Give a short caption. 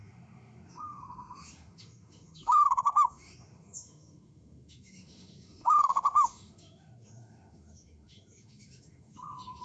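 Zebra dove (perkutut) cooing.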